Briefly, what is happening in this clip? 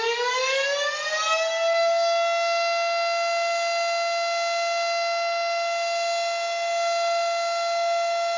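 Fedelcode Model 5 electromechanical warning siren sounding the steady alert signal.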